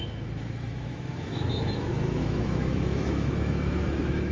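A moving two-wheeler's engine and road rumble heard from the rider's seat, with a short, sharp, high double beep right at the start.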